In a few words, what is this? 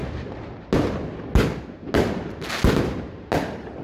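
firework cake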